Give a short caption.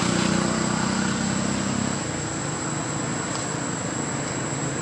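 Outdoor ambience.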